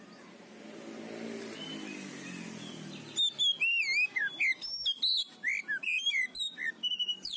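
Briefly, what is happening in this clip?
Oriental magpie-robin of the black-bellied 'kacer poci' form singing.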